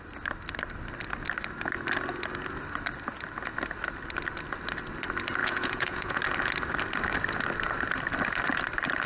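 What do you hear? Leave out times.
Rain striking the action camera on a moving motorcycle, a dense crackle of drop impacts over a rushing hiss, sparse and quiet while stopped.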